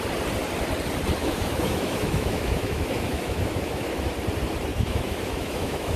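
Sea swell washing and breaking over coastal rocks as a steady rush of surf, with wind buffeting the microphone.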